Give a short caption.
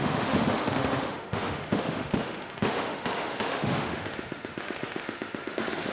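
Sustained blank gunfire from WWII-style machine guns and rifles: long rapid machine-gun bursts mixed with single shots.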